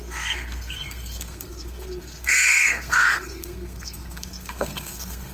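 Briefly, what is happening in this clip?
A flock of house crows cawing as they squabble over food, harsh calls coming in bunches of several at a time, some overlapping, with short lulls between.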